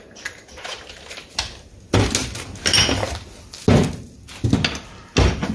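A run of separate knocks and clunks from workbench handling: a cordless drill with a hole saw being set down on the bench, and a 3-inch PVC pipe being loosened from a cast-iron bench vise and handled. The loudest clunk comes a little over three and a half seconds in.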